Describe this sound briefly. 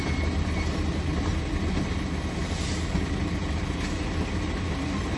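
HO-scale model freight cars rolling past on the track, a steady rumble and rattle of their wheels over the rails.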